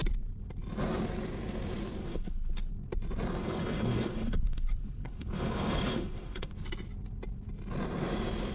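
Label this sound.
kinetic sand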